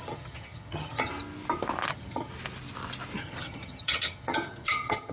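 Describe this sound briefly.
Metal clinks and knocks as a brake caliper is set over a new brake rotor and seated on its mounting.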